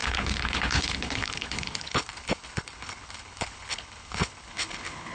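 A rapid, irregular crackle of sharp clicks that thins out and dies away about one and a half seconds in, followed by near silence; a faint low drone with a few held tones creeps in near the end.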